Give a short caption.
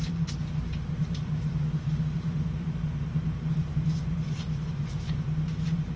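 Trading cards being flipped through and slid against one another by gloved hands.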